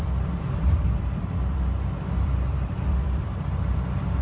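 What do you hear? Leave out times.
High-speed passenger boat's engines running at cruising speed, heard from inside the cabin as a loud, steady, low drone with a fast throb.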